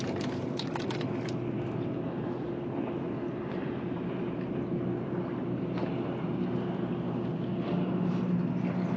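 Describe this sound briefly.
Steady hum of a boat's engine running.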